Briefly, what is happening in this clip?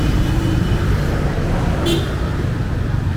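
Road traffic: cars and motorbikes passing along the street, the low rumble swelling and fading several times as vehicles go by.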